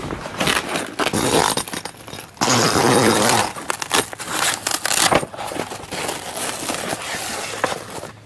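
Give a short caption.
A canvas awning wall being handled and fitted.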